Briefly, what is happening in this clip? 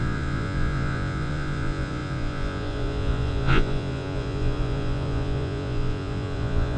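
Mercury Racing 400R supercharged outboard accelerating hard.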